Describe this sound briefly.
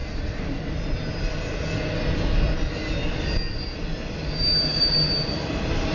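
Intermodal freight train's flatcars carrying semi-trailers rolling past, a steady rumble of steel wheels on rail.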